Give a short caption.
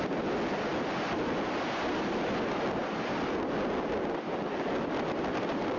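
Loud, steady rushing roar of tsunami floodwater surging through a street, with no break or change in strength.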